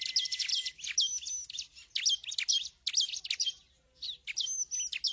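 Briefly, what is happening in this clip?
Bar-winged prinia (ciblek) singing.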